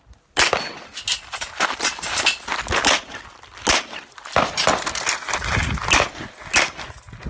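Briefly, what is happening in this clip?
Handgun firing a string of shots on a timed stage, about a dozen in all. Some come in quick pairs and some singly, with short gaps between.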